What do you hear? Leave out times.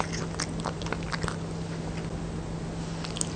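Devon Rex cat chewing chewy raw meat: runs of short wet clicks and crunches with brief pauses between, over a steady low hum.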